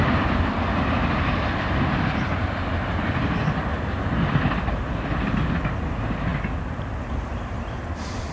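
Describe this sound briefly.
Mixed freight train's cars rolling away on the rails.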